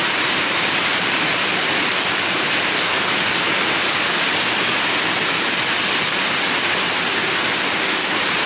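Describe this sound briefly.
Steady rain falling, an even hiss that holds at one level throughout.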